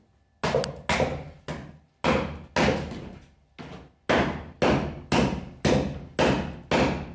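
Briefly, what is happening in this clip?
A medium-sized bushcraft knife chopping into a tree branch laid across a wooden stump.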